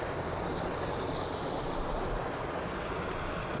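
Stream water running steadily.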